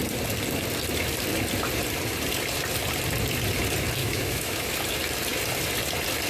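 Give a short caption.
Heavy rain falling steadily, with low rumbles of thunder swelling and fading a few times.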